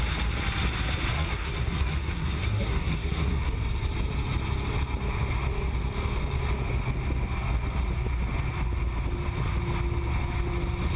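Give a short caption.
Nissan GT-R's twin-turbo V6 at race pace, its note climbing and dropping several times through acceleration, shifts and braking, under a constant rush of wind and road noise.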